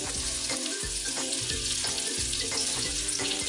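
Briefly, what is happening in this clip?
Garlic sautéing in hot oil in a nonstick frying pan, sizzling steadily, with a spatula scraping and stirring against the pan in many short clicks.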